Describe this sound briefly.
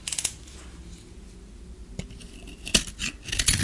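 Dry, hardened bar soap crackling and snapping as it is crushed in the hand.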